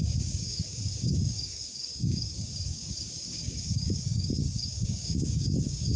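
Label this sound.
wind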